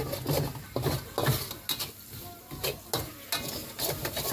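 A cooking utensil stirring and scraping in a pan, with irregular sharp clinks and knocks against the metal.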